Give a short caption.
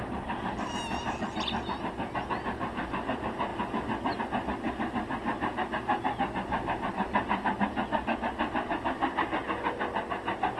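Model steam locomotive with a sound decoder, chuffing in a fast, even rhythm as it runs, with short high squeaks now and then.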